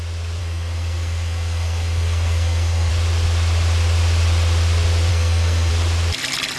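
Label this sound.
bath tap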